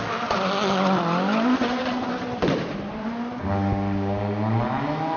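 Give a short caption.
Ford Focus RS RX rallycross car's turbocharged four-cylinder engine revving hard, its pitch rising and falling again and again, over tyre squeal as it drifts and spins its wheels in a burnout. A few sharp cracks stand out above the engine.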